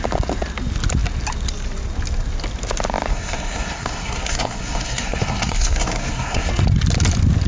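Wheelchair rolling over a paving-stone path: the frame and fittings rattle and click over the joints between the stones, with a louder low rumble of jolts near the end.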